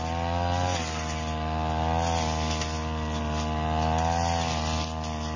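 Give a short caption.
Ryu backpack brush cutter engine running fast while cutting thick grass, its pitch dipping and recovering again and again as the blade meets the grass.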